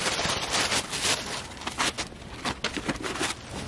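Rustling and soft scuffing as a black stretch-suede ankle boot is pulled onto a foot. A few sharp little taps come about two to three seconds in.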